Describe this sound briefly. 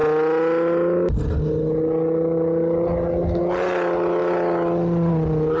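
Off-road 4x4 engine running hard in soft sand, its pitch rising and falling with the throttle.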